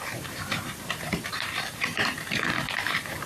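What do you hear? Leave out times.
A sheet of paper being folded and pressed by hand.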